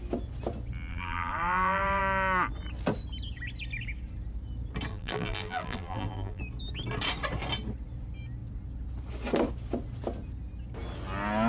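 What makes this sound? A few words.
cow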